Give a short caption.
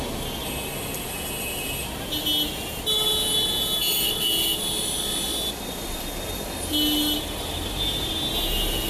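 Dense city traffic with vehicle horns honking again and again.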